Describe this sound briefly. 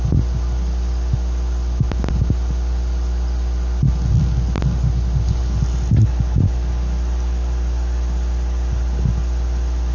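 A steady low hum.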